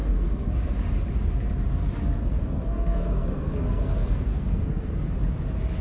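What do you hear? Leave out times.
Steady low engine rumble with a faint whine that slowly drops in pitch, and a few light ticks.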